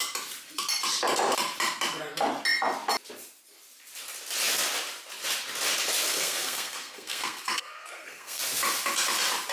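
Metal spoon stirring yogurt in a glass bowl, clinking and scraping against the glass: sharp clinks at first, a steadier scraping in the middle, then clinks again near the end.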